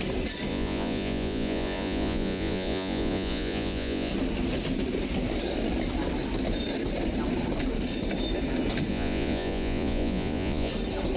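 Koleje Mazowieckie EN57AKM electric multiple unit running past, a steady rumble of its wheels on the track.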